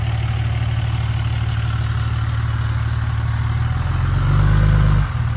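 Tow vehicle's engine running at low revs while it moves the empty boat trailer, a steady low hum that swells briefly about three and a half seconds in, then settles back.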